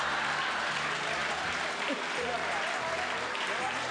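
Audience applauding steadily, with a few voices underneath.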